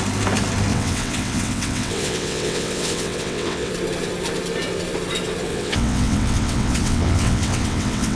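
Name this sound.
motor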